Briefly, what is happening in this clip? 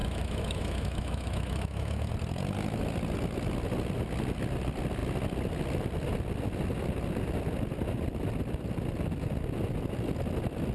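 Van's RV-7A's piston engine and propeller running at low taxi power.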